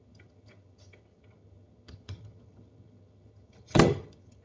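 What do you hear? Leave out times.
LEGO SPIKE Prime plastic parts clicking and snapping as the hub, motor, cable and wheel are fitted together by hand.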